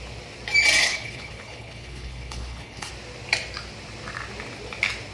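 Raw eggshell being cracked and pulled apart by hand: faint light clicks and crackles, with a brief louder rustle about half a second in.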